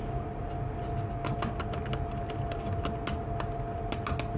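Light, scattered clicks and taps of plastic parts and a screwdriver as a motor's plastic housing is handled and fitted together. They come irregularly through the second half, over a faint steady hum.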